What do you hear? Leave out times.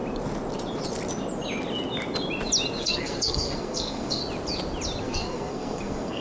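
Birds chirping and singing over a faint outdoor background.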